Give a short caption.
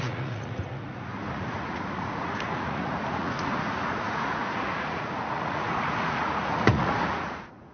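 Outdoor road traffic noise.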